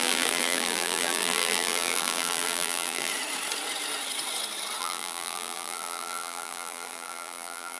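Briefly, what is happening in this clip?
Several radio-controlled scale trucks driving over grass and dirt, their small electric motors and gears whining, growing fainter as they pull away.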